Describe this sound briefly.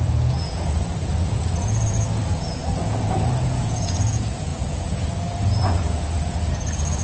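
Insects in the riverside vegetation give a steady, high-pitched drone.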